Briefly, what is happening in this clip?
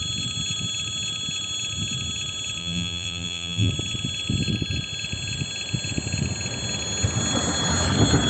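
Doubled ES2G Lastochka electric multiple unit, two coupled trainsets, approaching and passing at speed.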